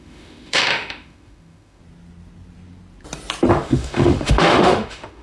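Knocks and clatter: a single thud about a second in, then a cluster of sharp knocks and clattering from about three to five seconds in.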